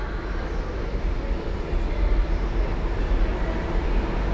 Brussels, Gare du Nord / Noordstation.